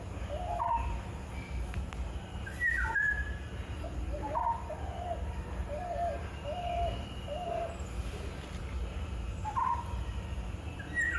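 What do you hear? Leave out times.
Birds calling: short, low hooting notes repeated in runs of four or five, with higher, sharper calls now and then, over a steady low rumble.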